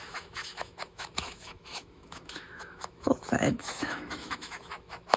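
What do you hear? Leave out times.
Ink blending tool's foam pad being dabbed and swiped over the edges of a paper tag.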